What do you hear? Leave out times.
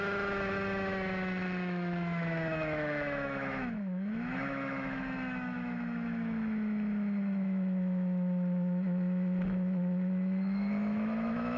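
Onboard sound of a 2011 Suzuki GSX-R750 inline-four racing motorcycle with a full Yoshimura exhaust, running hard at race pace. Its engine note rises and falls in long sweeps.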